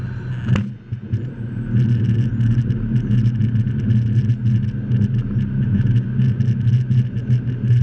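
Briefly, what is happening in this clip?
Cockpit noise of a Learjet 35A rolling out after touchdown: its Garrett TFE731 turbofans and the wheels running steady on the runway, with many small knocks and rattles.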